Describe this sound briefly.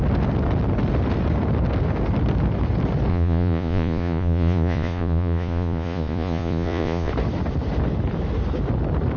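Steady rush of wind on the microphone over the running noise of an express train's coaches on the rails at high speed, about 90–105 km/h, heard from the open coach door.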